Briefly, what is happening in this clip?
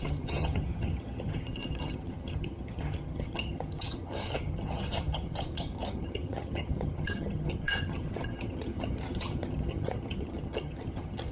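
Close-miked chewing of black bean sauce instant noodles, with a metal fork clinking and scraping on a ceramic bowl. A few sharp clinks stand out.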